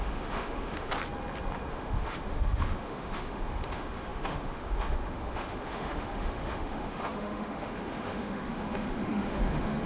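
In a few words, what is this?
car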